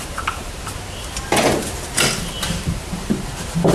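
Small Phillips screwdriver and tiny metal screws being handled while heatsink screws are driven back into a wooden housing: scattered light clicks and ticks. There is a sharper click about two seconds in and a louder cluster of clicks near the end as loose screws are picked up off the table.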